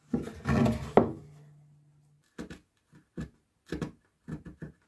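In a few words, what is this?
power tool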